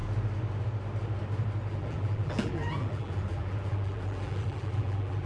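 A steady low hum with a hiss over it. About two and a half seconds in, a single short click with a brief rising chirp.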